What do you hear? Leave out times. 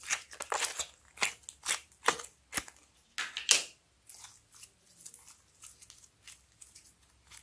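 Slime being pressed and squished between fingers and pulled from its plastic tub, giving runs of sticky clicks and crackles. The clicks come in bunches, with quieter gaps between them.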